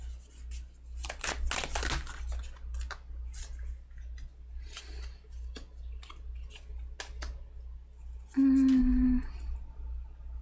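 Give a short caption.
Tarot cards handled and shuffled by hand.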